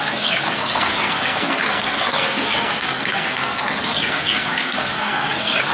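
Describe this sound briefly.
Birds chirping, many short quick calls, over a steady hiss of trickling water.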